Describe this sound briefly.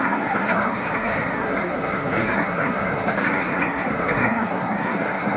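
A train running along the track: a steady rumbling rattle, with faint irregular clicks from the wheels over the rails.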